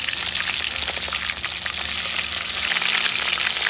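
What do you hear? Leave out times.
Whole small eggplants deep-frying in hot oil in a wok.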